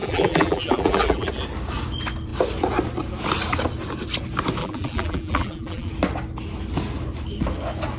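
Fabric padding of a Doona infant car seat cover rustling and being pressed into place, with scattered small clicks and knocks from its snaps and plastic frame.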